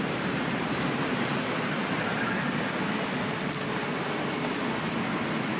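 Steady outdoor city street noise: an even rushing sound with faint scattered ticks.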